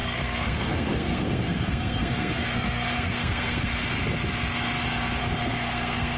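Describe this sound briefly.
A small portable gasoline generator running steadily and powering electric animal clippers.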